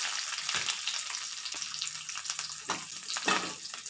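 Garlic cloves, ginger and lentils sizzling in hot oil in a metal pan, with a steady hiss. A perforated steel ladle stirs them, scraping the pan a few times.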